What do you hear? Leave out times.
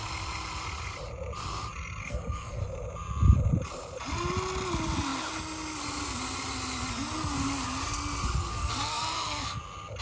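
Huina 1593 RC excavator's electric motors whining in short runs that start and stop, each at a steady pitch that steps up or down as the boom, arm and bucket move.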